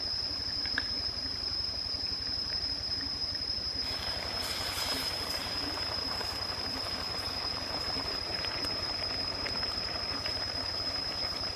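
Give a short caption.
Stream water trickling over rocks, with a steady high-pitched whine held over it and a low rumble underneath.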